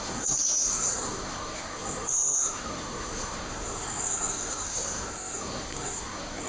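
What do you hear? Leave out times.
Forest bird sounds: small songbirds giving short, sharp, high-pitched chirps and brief whistles at irregular intervals over a steady background hiss.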